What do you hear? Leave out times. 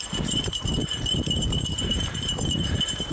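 Fat bike rolling on a dirt single-track trail behind a team of harnessed dogs.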